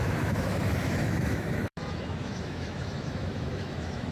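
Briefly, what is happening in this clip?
Vehicle noise.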